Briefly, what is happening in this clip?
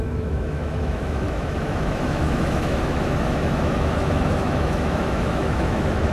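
Steady low drone of large diesel drainage pumps running flat out.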